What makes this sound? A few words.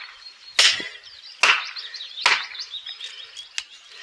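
hammer on wedge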